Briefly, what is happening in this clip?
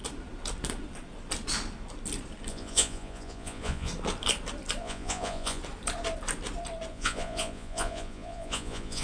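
Close-miked chewing of rice and curry, with many wet mouth clicks, and fingers squishing rice into curry on a steel plate.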